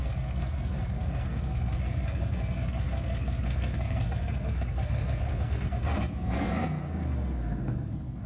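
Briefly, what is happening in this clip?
Loud car exhaust rumbling steadily at a low pitch.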